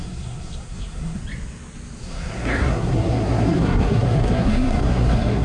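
Subway train rumbling, getting louder about two and a half seconds in and cutting off abruptly just before the end.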